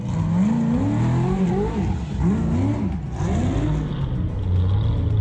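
Ultra 4 rock-racing car's engine revving in repeated rising and falling throttle surges, about one a second, as it works its way up a steep rock climb. Near the end the revs settle into a steadier, lower note.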